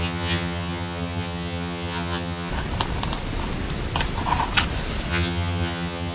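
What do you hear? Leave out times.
Craft knife blade working at a small piece of card: a scatter of small, irregular clicks and scratches as a cut oblong that has not gone all the way through is picked free, over a low steady background hum.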